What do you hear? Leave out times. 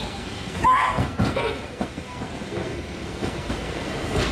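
Young children talking and calling out as they play, their high voices coming in several bursts with short lulls between.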